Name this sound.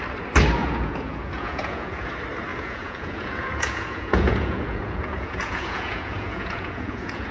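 hockey puck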